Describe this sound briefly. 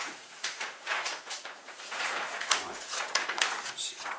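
Large paper plan sheets rustling and crackling as they are lifted, unfolded and handled.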